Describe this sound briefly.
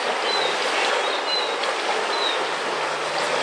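Steady rush of a flowing river.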